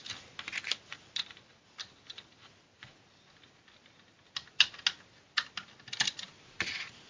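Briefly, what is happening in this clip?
Plastic LEGO bricks clicking and clattering as the roof plates of a brick-built model vehicle are handled, lifted and pressed back on. The sound comes in clusters of rapid small clicks with quieter gaps between them.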